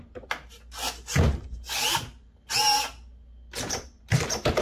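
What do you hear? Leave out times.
Redcat SixtyFour RC lowrider hopping on its single servo: the front end is flung up and the wheels, chassis and bumper bang back down on the floor. This makes a long series of sharp knocks and clatters in irregular bursts with short pauses between them.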